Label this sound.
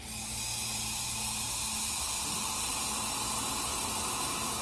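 espresso machine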